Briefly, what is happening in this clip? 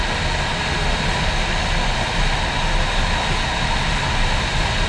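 A Kawasaki Ninja ZX-25R SE motorcycle under way, its 249 cc inline-four engine holding a steady drone under heavy wind noise on the microphone.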